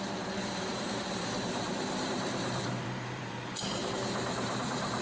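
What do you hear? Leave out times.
Large Binns & Berry TB engine lathe running, its drive and gearing giving a steady mechanical hum with low tones.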